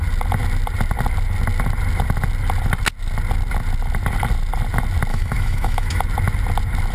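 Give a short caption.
A vehicle driving along a rough forest track: a steady, low, noisy engine-and-road rumble, broken by a few brief clicks.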